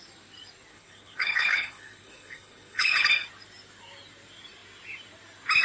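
Masked lapwing giving three loud, shrill chattering calls, each under half a second, about a second and a half apart.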